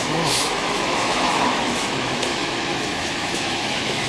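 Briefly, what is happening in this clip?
Steady background din of indistinct voices over a continuous low rumble, typical of a busy shop open to the street.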